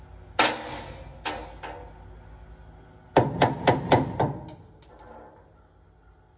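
Mallet blows on the wishbone mount of a race car's rear end, knocking the wishbone free. Three spaced blows come first, then a quick run of about six blows, about four a second, with a short ring after each.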